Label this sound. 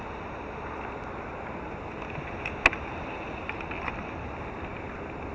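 wind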